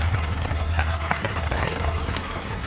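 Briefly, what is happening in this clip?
Rain falling on a tarp overhead: a steady hiss with scattered individual drip taps.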